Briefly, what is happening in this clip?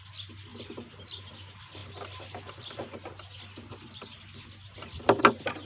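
Small plastic trigger parts being handled and pressed together on a wooden table: irregular light clicks and taps.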